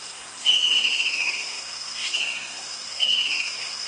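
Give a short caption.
Forest insect chorus.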